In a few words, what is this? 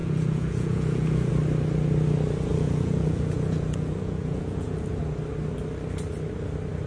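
vehicle engine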